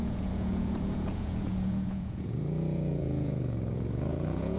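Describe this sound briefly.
Yamaha MT-07's 689 cc parallel-twin engine running at a steady pitch.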